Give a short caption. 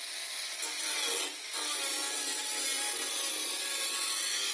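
Angle grinder cutting into the sheet metal at the lower door opening of a 1961 Chevrolet Apache C10 pickup, a steady high grinding hiss.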